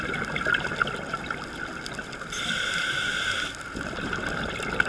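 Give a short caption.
Scuba diver breathing through a regulator underwater.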